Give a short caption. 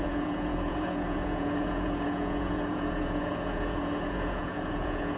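Small benchtop wood lathe running steadily with a pen blank spinning on the mandrel during the wax-finishing stage.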